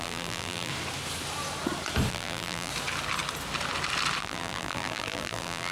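Dry cat food rattling in a plastic container as it is shaken and held out, with a sharp click about one and a half seconds in and another about four and a half seconds in.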